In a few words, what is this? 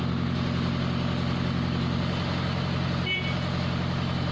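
crane engine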